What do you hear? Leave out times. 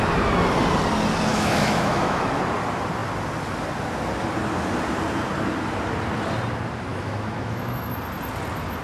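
Street traffic.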